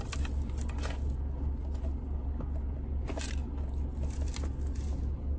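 A cordless-style car vacuum cleaner and its cord being handled and stowed, switched off: scattered clicks, scrapes and rustles over a steady low rumble, which stops suddenly near the end.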